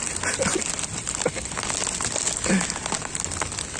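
Rain pattering: a scatter of irregular crackling ticks over a steady hiss.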